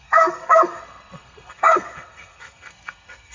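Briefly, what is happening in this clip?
Mountain Cur barking treed at the base of a tree, baying up the trunk at quarry it has run up it. The barks are short and repeated, mostly in quick bursts of two to four.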